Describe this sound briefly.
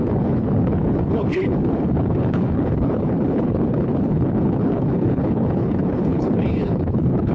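Wind buffeting the camera microphone: a loud, steady rumbling roar, with faint voices in the distance.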